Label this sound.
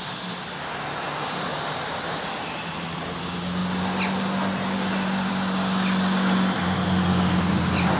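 steam locomotive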